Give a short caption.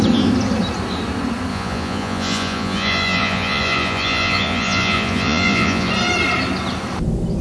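Outdoor farm ambience with birds calling: a faint high trill early on.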